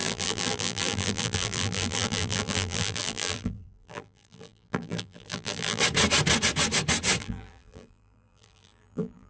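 Coarse 60-grit sandpaper rubbed by hand against the fiberglass underside of a boat's deck in quick back-and-forth strokes, about five a second. The sanding takes out a damaged, rotted area toward bare glass. It pauses about three and a half seconds in, resumes, and stops near the end.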